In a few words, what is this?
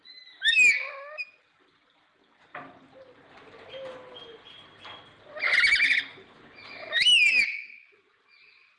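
lory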